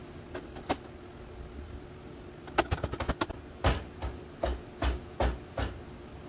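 Aftermarket ABS plastic grille being pushed and struck by hand into a Toyota Sequoia's front end: two clicks, then a quick run of plastic clip snaps about two and a half seconds in, followed by six dull thumps about two and a half a second as the grille is palmed home.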